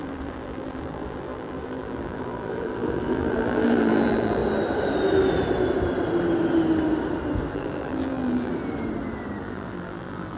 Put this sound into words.
Sound effects > Vehicles
Tram sound
15, city, iPhone, light, mics, Pro, rain, Tram